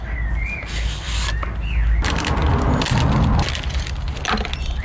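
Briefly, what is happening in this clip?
Crinkling plastic bags and a cardboard box being handled as a fuel pump kit is unpacked: many small clicks and rustles.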